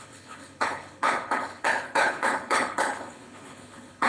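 Chalk clicking and tapping against a blackboard during writing: a quick run of short, sharp clicks, several a second, with a lull of about a second before a last few.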